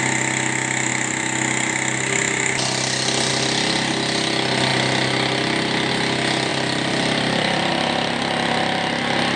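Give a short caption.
Small single-cylinder motorcycle engine running steadily at a constant speed, belt-driving an air compressor pump.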